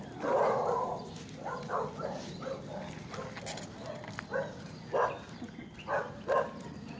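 A dog barking, about six short barks spaced unevenly.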